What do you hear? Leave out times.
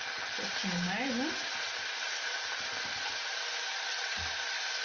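Ground beef sizzling as it finishes sautéing in a small non-stick saucepan.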